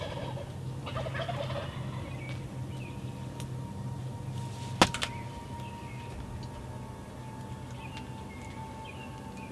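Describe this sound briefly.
Wild turkey toms gobbling.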